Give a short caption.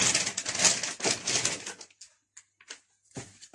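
Bursts of rapid clattering and scraping from a spoon stirring a drink in a plastic cup, with single sharp clicks and knocks between them.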